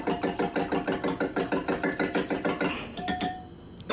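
A fork beating an egg, milk, sparkling water and oil mixture in a ceramic bowl: rapid, even clinks against the bowl, about seven a second, that stop a little after two and a half seconds in. A louder clatter of the bowl or fork being handled follows near the end.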